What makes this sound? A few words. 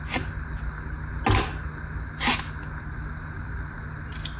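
pocket knife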